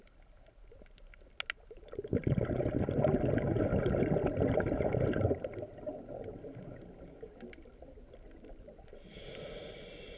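Underwater breathing of the diver holding the camera: a long, bubbly exhalation lasting about three seconds, then a hissing inhalation starting near the end.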